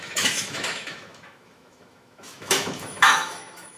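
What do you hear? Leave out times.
Motorcycle lift jack lowering a 900-pound motorcycle in jerks, shaking and rattling.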